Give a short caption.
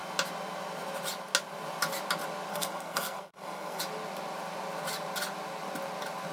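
Chef's knife slicing raw pork into strips on a wooden cutting board: faint, irregular taps and scrapes of the blade through the meat and against the board, over a steady faint hum.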